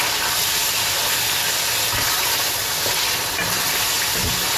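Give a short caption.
Chicken pieces sizzling in oil in a karahi while being sautéed (bhuna) with ginger-garlic paste and spices. A wooden spatula stirs them, scraping and tapping against the pan now and then.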